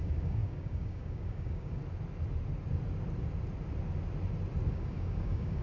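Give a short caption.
Steady low road and engine rumble heard from inside a car cruising on a highway.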